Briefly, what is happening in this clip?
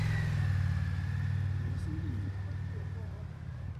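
A motorcycle engine idling steadily.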